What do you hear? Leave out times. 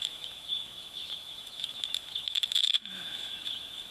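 A leather belt pouch being opened by hand and its packed contents shifted, heard as two bursts of crackling rustles and clicks.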